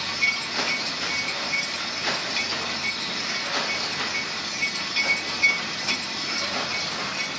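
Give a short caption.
Steel wire hanger PE powder coating machine running.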